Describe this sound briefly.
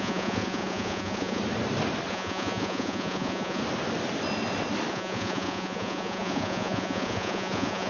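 Rushing waves and boat spray with wind on the microphone, over a low steady hum of outboard motors on passing boats.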